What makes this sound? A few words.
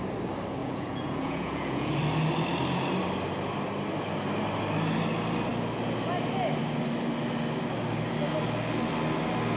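street traffic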